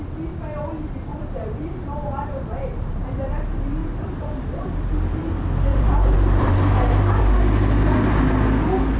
one minute for this corner: Kersnikova ulica